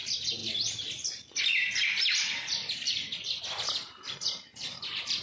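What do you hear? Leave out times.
Many small birds chirping together, a dense chorus of short overlapping calls.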